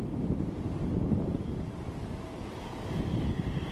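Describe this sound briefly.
Boeing 777 freighter's GE90 turbofans running at taxi power, a steady low rumble with wind buffeting the microphone.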